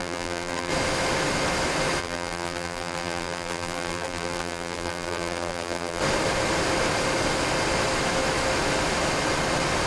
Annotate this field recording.
A recording of an almost empty Kaunas bus station platform in a late evening. Distant traffic and a nearby LED announcement board hum combines into a steady drone. Recorded with ZOOM H5.